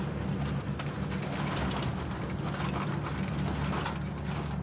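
Cargo truck under way, heard from on top of its load: a steady low engine hum with road noise over it.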